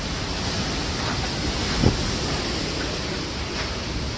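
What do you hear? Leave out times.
Strong cyclone wind (Cyclone Fani) gusting and buffeting a phone's microphone, over a steady hiss of wind through trees.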